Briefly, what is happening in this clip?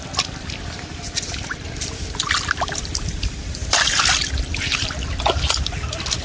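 A fish thrashing in shallow running floodwater, throwing up a series of sharp, irregular splashes.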